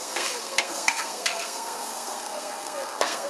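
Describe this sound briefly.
A metal spatula scraping and clanking against a large wok as flat rice noodles are stir-fried, with a steady sizzle of frying underneath.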